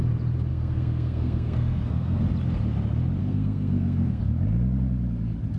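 Exhaust of a widebody Toyota MR2 Spyder pulling away at low speed with a steady low drone, then revving up about three seconds in, dropping briefly at a gear change, and revving up again as it drives past.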